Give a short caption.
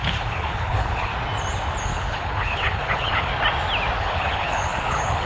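A freshly shot wild turkey tom flapping and rustling in dry leaf litter as it is picked up, with songbirds chirping throughout.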